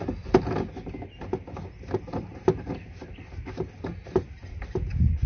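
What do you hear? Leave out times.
Gasoline from a liquid transfer pump's hose gurgling into a plastic gas can.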